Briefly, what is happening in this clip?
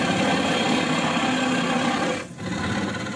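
Gouge cutting a spinning walnut bowl blank on a wood lathe: a continuous shearing rasp of shavings peeling off.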